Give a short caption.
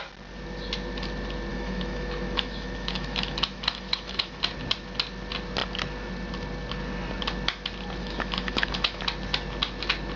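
Small Torx T7 screwdriver driving the two housing screws back into a plastic hair-clipper body.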